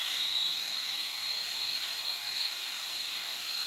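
Electric drive motor of a portable material lifter running as it lowers the loaded top panel. It starts suddenly with a high whine that rises in pitch for about half a second as it spins up, then holds steady over an even hiss.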